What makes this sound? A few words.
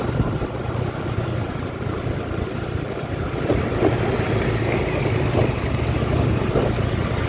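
motor scooter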